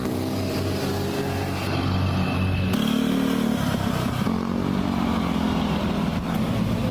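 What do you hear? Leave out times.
Motorcycle engines revving as bikes ride past one after another, the sound cutting abruptly from one pass to the next several times.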